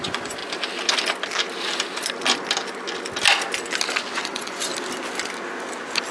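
Small metallic clicks and jingling as the fuel filler cap on a Suzuki PV moped's tank is worked open by gloved hands, with one loud sharp metal clack about three seconds in.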